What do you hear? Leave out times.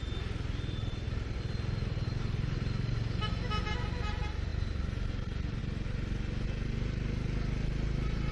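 Bajaj Dominar motorcycle's single-cylinder engine running with a steady low rumble while riding through town traffic.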